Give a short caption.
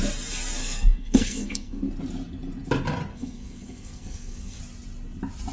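Kitchen tap running in spells as vegetables are rinsed at the sink.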